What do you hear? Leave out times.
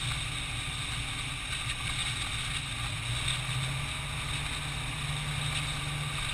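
Vehicle engine running steadily while driving, its pitch drifting up and down a little, with wind rush over the microphone.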